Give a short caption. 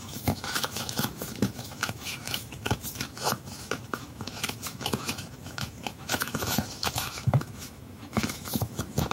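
Clear plastic sticker packet crinkling and paper die-cut stickers rustling as they are handled.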